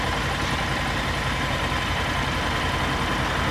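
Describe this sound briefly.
Honda VT1300CX and Yamaha DragStar V-twin cruiser motorcycles idling together, a steady low rumble with no revving.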